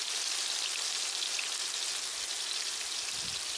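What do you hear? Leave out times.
Marinated chicken pieces deep-frying in hot oil in a kadai.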